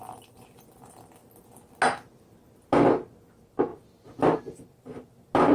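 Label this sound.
pouring liquid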